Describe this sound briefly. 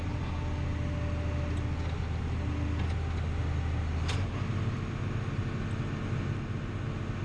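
John Deere 7800 tractor's six-cylinder diesel running steadily, heard from inside the cab, while it powers a grain cart's unloading auger pouring corn.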